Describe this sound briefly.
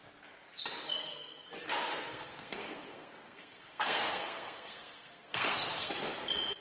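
Doubles badminton rallies in a large, echoing sports hall.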